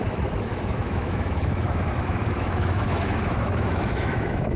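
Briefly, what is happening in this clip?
Ride-along sound of a golf cart rolling along a paved trail, a steady low rumble of motor and tyres with wind on the microphone.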